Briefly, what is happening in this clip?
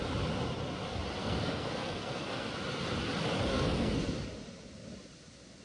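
Small ocean waves breaking and washing up on a beach.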